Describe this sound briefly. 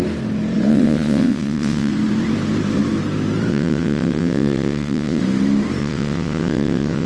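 Motorcycle engine heard from a bike on the move.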